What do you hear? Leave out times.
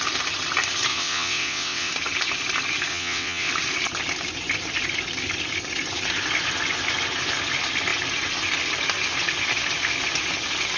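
Pieces of tongkol, a small tuna, sizzling as they fry in hot oil in a frying pan.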